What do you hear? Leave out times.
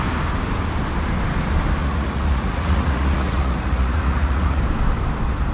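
City street traffic with a steady rumble.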